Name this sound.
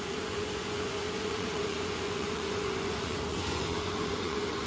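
truck engine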